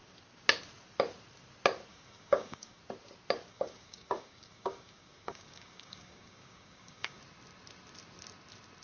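A kitchen utensil knocking against a bowl and pan as a thick mixture is scraped out into a frying pan: about a dozen sharp knocks, roughly two a second, stopping a little past halfway, followed by a few faint clicks.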